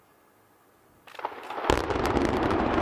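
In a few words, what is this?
building demolition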